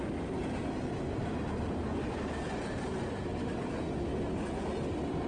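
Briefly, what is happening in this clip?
CSX autorack freight cars rolling past at close range: a steady, loud rumble and clatter of steel wheels on rail.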